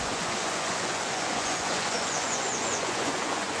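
Shallow river water rushing steadily over stones, an even, unbroken rush of water.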